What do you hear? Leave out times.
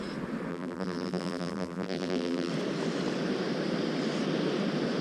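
Small waves breaking on a sandy beach: a steady wash of surf.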